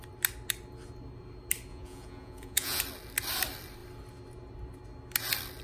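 Sharp single clicks from handling a small metal DPDT toggle switch, about five spread over the first three seconds, with brief rustling as its wires are handled around three seconds and again near five and a half seconds.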